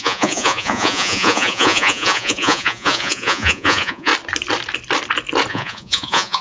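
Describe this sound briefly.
Close-miked eating sounds: chewing and smacking mouthfuls of radish and young-radish kimchi bibimbap, with a metal spoon scraping and clinking in a stainless steel bowl.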